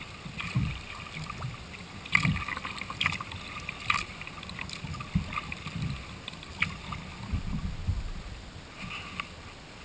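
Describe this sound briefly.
Sea kayak paddle strokes in calm water.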